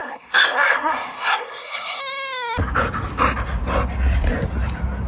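A dog whining and yowling in rising and falling calls, ending in one long, slightly wavering held note that cuts off abruptly about three seconds in. After it, a low steady hum with scattered sharp clicks.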